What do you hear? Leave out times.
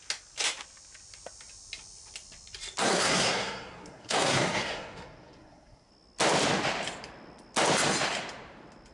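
AK-47 rifle with a JMAC RRD-4 muzzle brake firing Tula 7.62x39 ammunition.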